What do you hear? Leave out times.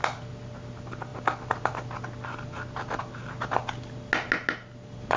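A small hand tool scraping and crumbling pressed eyeshadow out of plastic compacts: irregular bouts of gritty scratching with sharp clicks scattered through, and short pauses in between.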